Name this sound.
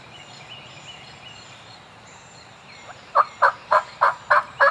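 turkey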